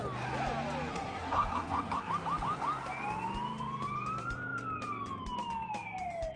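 Police car siren wailing in slow rising and falling sweeps. About a second in it switches briefly to a fast yelp of short rising chirps, several a second, then goes back to a long wail.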